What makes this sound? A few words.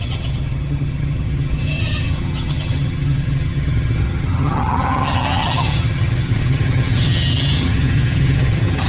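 ATV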